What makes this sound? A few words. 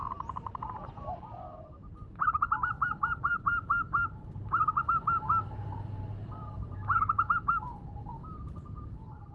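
zebra dove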